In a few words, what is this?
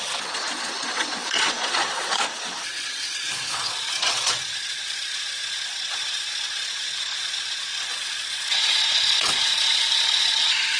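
toy train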